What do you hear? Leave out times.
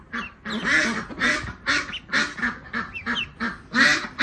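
Day-old ducklings peeping in rapid runs of high calls. The calls are loud for much of the time.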